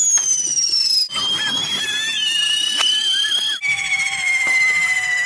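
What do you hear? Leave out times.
Whistling firework fountains on devils' fire torches: three long, shrill whistles one after another over a hiss of sparks. The first is high and falls in pitch; the next two are lower and steadier, and each starts and stops abruptly.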